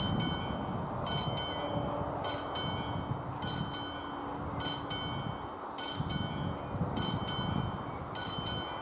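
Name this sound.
crossing bell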